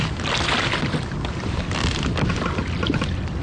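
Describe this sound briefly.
Steady low hum of a small boat's motor, with scattered sharp knocks and clicks and a couple of short rustling bursts.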